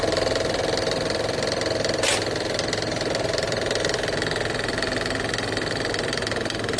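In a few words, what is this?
hum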